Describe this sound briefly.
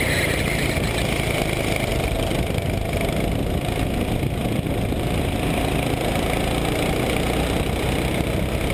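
Racing go-kart engine running hard at speed, heard from on board the kart, its note rising and falling with the throttle through the corners.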